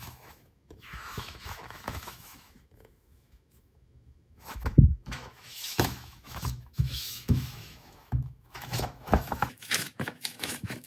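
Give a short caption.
Paper handling: a sheet rustles and crackles in bursts.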